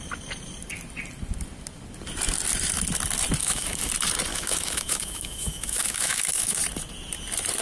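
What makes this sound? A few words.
plastic bag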